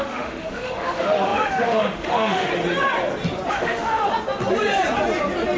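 Indistinct chatter of many overlapping voices, with no single clear speaker.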